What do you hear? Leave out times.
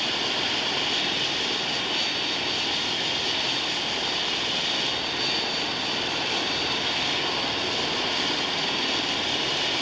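Airbus H135 helicopter running on the ground with its main rotor turning: a steady turbine whine with a constant high tone over a rushing rotor noise, level throughout.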